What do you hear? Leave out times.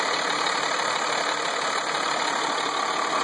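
Cummins 5.9L inline-six diesel (6BT) idling steadily and running smooth, still warming up just after a cold start.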